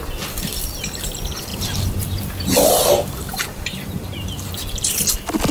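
African elephant foraging at close range: a breathy whoosh about two and a half seconds in, scattered small wet clicks, and a single sharp click near the end.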